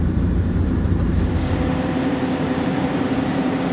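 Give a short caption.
Oshkosh Striker 1500 airport crash fire truck's diesel engine running steadily as it is driven slowly up onto a lowboy trailer.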